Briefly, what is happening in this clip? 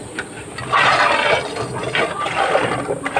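Metal cooking pots being scrubbed by hand, a scraping rasp in two stretches, with light metallic clinks as the pots knock together.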